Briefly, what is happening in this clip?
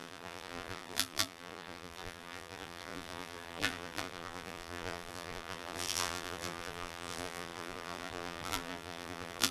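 Sharp clicks, knocks and rustles of camping gear being unpacked and set up, including the panels of a folding aluminium camp table, scattered irregularly over a steady hiss of falling rain.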